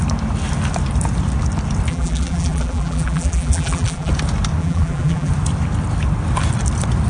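A dog licking and mouthing a raw rack of pork ribs, giving scattered small wet smacks and clicks, not yet crunching through with its back teeth. A steady low rumble runs underneath.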